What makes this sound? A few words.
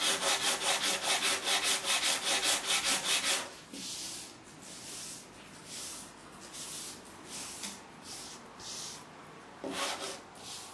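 mat cleaner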